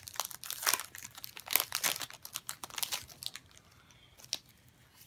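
Foil wrapper of a Pokémon booster pack being torn open and crinkled by hand: a quick run of sharp crackles for about three and a half seconds, then quieter rustling with a single click near the end.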